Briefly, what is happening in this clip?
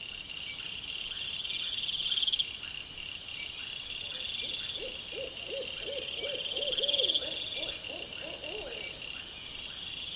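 Nighttime chorus of calling animals.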